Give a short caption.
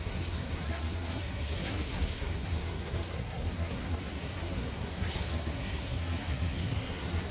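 Freight train's covered hopper cars rolling past, a steady low rumble of steel wheels on rail.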